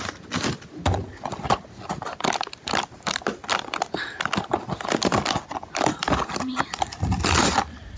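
Clear plastic packaging of a die-cast toy car crinkling and crackling as it is handled and pulled open, in irregular bursts of crackles, the loudest a little before the end.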